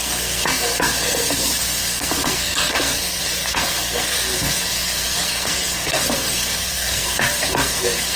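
Ground beef and onions sizzling steadily in a frying pan while two wooden spoons stir them, knocking and scraping against the pan at irregular moments, with a few knocks close together near the end.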